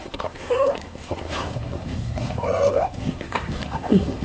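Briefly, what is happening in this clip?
Newborn German shepherd–boxer mix puppies squeaking.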